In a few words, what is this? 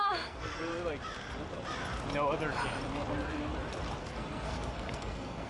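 woman's voice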